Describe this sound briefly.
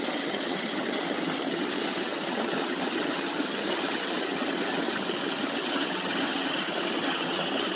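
Stream water rushing and splashing steadily where it pours into a pool.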